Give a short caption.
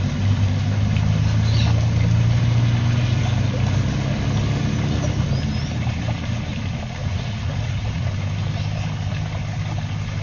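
Water pouring from an upright pipe into a small pond, a steady splashing that keeps going, with a low steady hum underneath.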